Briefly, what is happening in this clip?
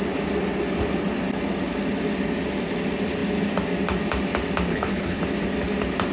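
Steady rumbling hum of a gold-melting furnace and workshop machinery.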